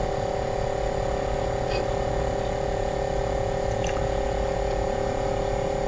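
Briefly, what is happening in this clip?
5.25-inch floppy drive of an Apple II Plus spinning and reading while DOS 3.3 loads Integer BASIC into the language card: a steady whirring hum.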